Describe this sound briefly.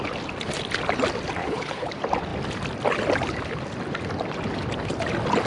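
Kayak paddle strokes on the sea: the double-bladed paddle dipping and splashing in a steady rhythm, with water running and trickling off the blades and along the hull.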